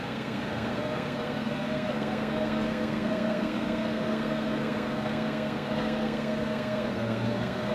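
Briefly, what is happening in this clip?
Forklift engine running steadily.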